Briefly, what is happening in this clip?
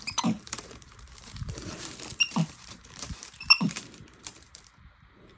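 Clear Scotch tape being pulled off its roll, torn and crumpled by a capuchin monkey's hands.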